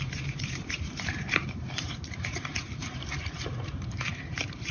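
Spoon stirring a thick slime mixture in a ceramic bowl: faint, irregular clicks and scrapes as it knocks and drags against the bowl.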